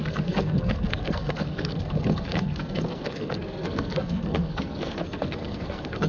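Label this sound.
waterbike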